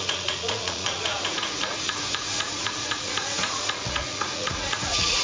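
Small hammers tapping on steel in a quick, regular rhythm, about four strikes a second: the pins of knife handles being riveted over on an anvil. Near the end, a grinding wheel hisses as a knife is held against it.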